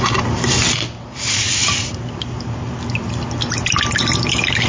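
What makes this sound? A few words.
can opener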